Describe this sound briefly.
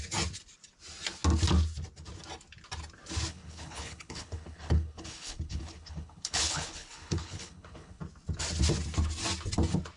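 Thin laser-cut plywood puzzle pieces being slotted and pressed into a wooden frame: irregular small wooden clicks, taps and rubbing as the parts are fitted, with dull knocks as the frame moves against the table.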